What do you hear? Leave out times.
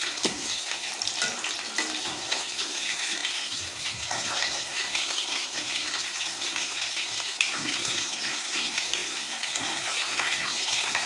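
Marinated chicken 65 pieces deep-frying in hot oil: a steady, dense crackling sizzle.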